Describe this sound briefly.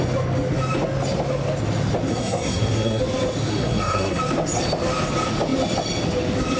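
Seven Stars in Kyushu passenger coaches rolling past over the rails with a steady rumble, their wheels squealing in shifting high tones.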